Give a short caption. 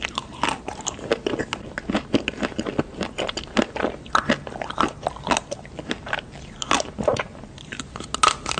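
Someone biting and chewing a chocolate-coated ice cream bar with nut pieces in the shell: the hard chocolate coating cracks and crunches in a steady run of irregular sharp crackles, bite after bite.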